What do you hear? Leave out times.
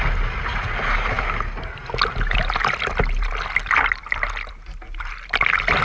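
Water splashing and sloshing against the bow of a plastic kayak under paddle strokes, in irregular bursts.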